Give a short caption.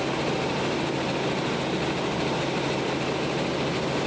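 Helicopter engine and rotor noise heard from inside the cabin in flight, a loud steady drone that does not change.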